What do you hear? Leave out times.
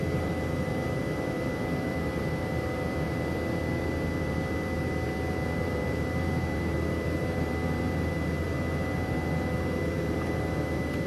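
Inside the cabin of a Boeing 717-200 during the climb, right beside its tail-mounted Rolls-Royce BR715 turbofan: steady jet engine noise with a constant high whine and a low hum underneath.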